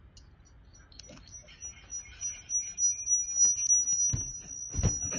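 A steady high-pitched whine sets in about half a second in and holds, over scattered clattering, with two heavy thumps near the end.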